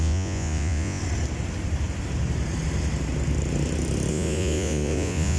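Low rumble of a distant engine running, with an engine hum growing louder from about three and a half seconds in.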